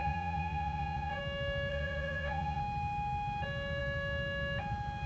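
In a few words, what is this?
level crossing alarm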